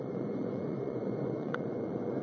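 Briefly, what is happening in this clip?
Jet airliner cabin noise during the climb after takeoff: a steady rush of engine and airflow noise heard from inside the cabin.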